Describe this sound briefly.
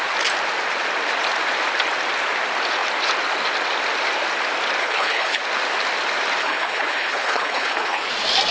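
Shallow creek water running steadily over stones.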